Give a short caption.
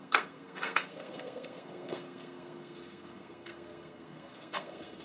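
Square-taper bottom bracket being unscrewed from a bicycle frame with a bottom bracket remover and wrench.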